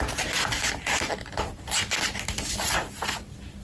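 Paper pages of a textbook being handled and turned: a run of short, soft rustles and taps that die away about three seconds in.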